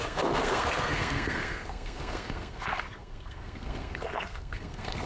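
Water splashing and sloshing against the side of a boat as a large fish moves in a landing net held alongside the hull. One louder splash comes about half a second in, followed by quieter lapping and a couple of small splashes.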